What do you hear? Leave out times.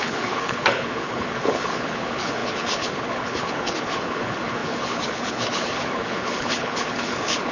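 Ink brush stroking and dabbing across paper: short scratchy rubs that come in clusters over a steady faint hiss.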